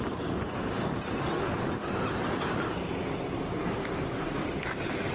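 Wind buffeting the microphone over sea wash along a boat's hull, with a faint low steady hum from the boat underneath and gusts swelling about one and a half and two and a half seconds in.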